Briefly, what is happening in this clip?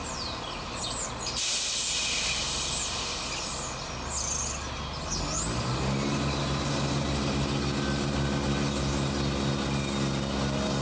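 Birds chirping over a faint background.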